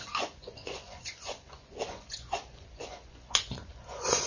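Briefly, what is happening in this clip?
A person chewing raw cucumber close to the microphone: irregular crisp crunches and wet mouth clicks.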